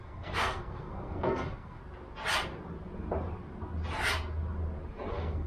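Spreader scraping freshly mixed Bondo body filler across a steel car body panel in short strokes, about one every second or two. A low steady hum runs underneath.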